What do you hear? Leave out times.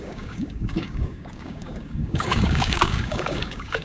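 Wind buffeting the microphone, with water splashing and slapping at a boat's side as a hooked fish thrashes at the surface.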